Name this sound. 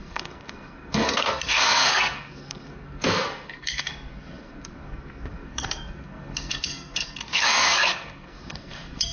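impact driver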